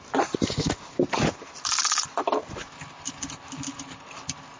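Light clicks and taps from hands and a cloth on a cassette deck's tape mechanism, with a short scratchy rubbing about two seconds in, as goopy residue is wiped off it.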